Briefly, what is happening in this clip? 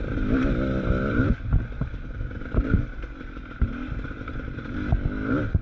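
GasGas enduro motorcycle engine revving up and down in short bursts at low speed, with frequent knocks and clatter as the bike works over rough ground and wooden planks.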